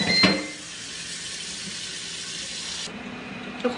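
Rinsing at a kitchen sink: a plastic container knocks against the sink with a brief squeak in the first second, then tap water runs in a steady hiss that stops abruptly about three seconds in.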